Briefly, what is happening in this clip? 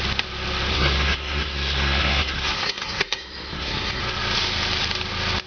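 Suzuki Samurai's engine running at low revs as it crawls over obstacles.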